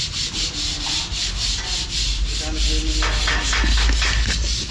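Hand sanding: sandpaper rubbed back and forth over a surface in quick, even strokes, about five a second.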